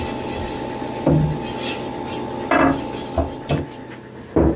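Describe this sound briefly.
A few light knocks and clunks of kitchen utensils and containers being handled and set down on a work surface.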